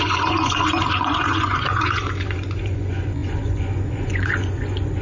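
Cooled black coffee poured from a steel saucepan into a glass mug over ice, the stream splashing for about two and a half seconds before it thins out and stops.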